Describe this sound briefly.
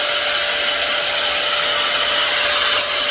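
Hitachi angle grinder with a cut-off wheel cutting through the steel mounting tabs of a chrome motorcycle fender. A steady motor whine over harsh grinding, its pitch sagging and recovering as the disc bites into the metal, with a few abrupt breaks.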